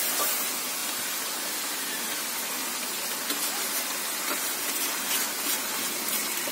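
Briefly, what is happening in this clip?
Batuk (black-lentil doughnut rings) frying in a wok of hot oil over a wood fire.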